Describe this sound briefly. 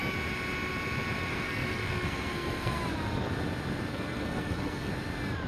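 Onboard sound of an RC Zephyr V-70 flying wing's electric motor and pusher propeller, heard from a camera on the airframe.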